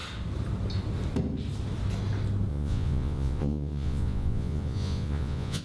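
Playing cards being dealt onto a table: a few sharp taps, the two loudest about two seconds apart, over a steady low hum.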